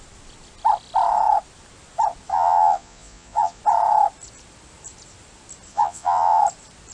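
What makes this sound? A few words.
bird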